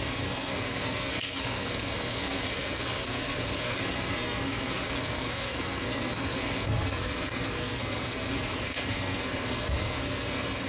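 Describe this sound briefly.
Beef, onions and garlic sizzling in a pot over a steady low hum, stirred with a plastic spatula that now and then knocks sharply against the pot.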